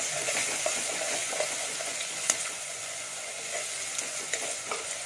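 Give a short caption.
Sliced onions sizzling in hot oil in a clay pot, stirred with a wooden spatula that scrapes and knocks against the pot.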